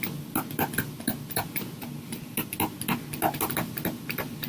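Stylus tapping and clicking against a tablet screen while handwriting: faint, irregular clicks, roughly four a second.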